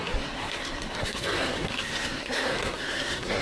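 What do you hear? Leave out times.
Road bike tyres rolling over loose gravel, a steady crackling crunch with many small clicks, under low wind rumble on the microphone.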